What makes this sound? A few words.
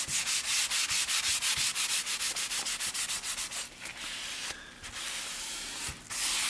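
sanding sponge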